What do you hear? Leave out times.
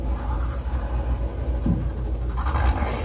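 Sharpie marker tip drawing a circle on white paper, a faint scratching of the felt tip.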